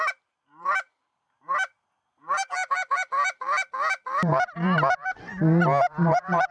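Hand-held goose call blown in rapid clucks and honks, about five notes a second, to bring in a flock of Canada geese. The calling breaks off shortly after the start for a couple of seconds with two single notes. It resumes, and grows louder and denser near the end.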